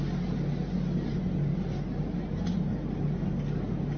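Steady low hum of background machinery or traffic, with a faint click about two and a half seconds in.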